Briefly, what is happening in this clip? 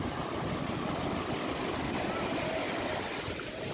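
Small waves washing in over a sandy shore, with wind noise on the microphone.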